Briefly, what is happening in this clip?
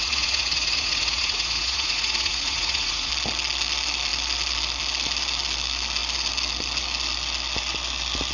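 Tiny 612 motor and homemade gearbox of a supercapacitor-powered micro model plane whirring steadily as they spin a 45 mm propeller.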